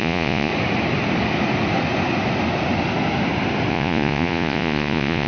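Steady rushing of a swollen, flood-fed stream, an even roar of water with no pauses, after a brief dropout at the very start.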